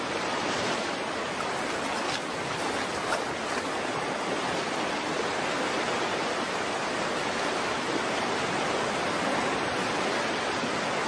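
Stream water rushing over rocks, a steady even wash.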